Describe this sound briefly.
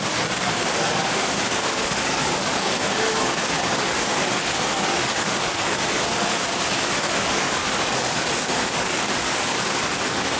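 Decorative fountain: many small water jets splashing into a stone basin, a steady rushing hiss that stays even throughout.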